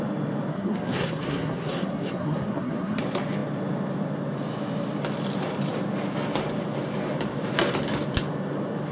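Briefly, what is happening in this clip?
Scattered light clicks, scratches and scrapes of a kitten moving about inside an upturned plastic laundry basket on a tile floor, over a steady low hum.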